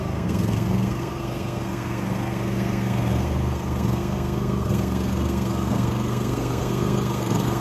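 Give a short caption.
Small engine of a FORT Alien HY 5.2 tracked mini dumper running steadily as the machine drives along, growing louder as it comes closer.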